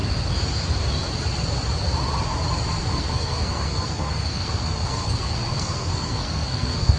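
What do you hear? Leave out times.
A steady, high-pitched insect chorus runs unbroken over a low rumble.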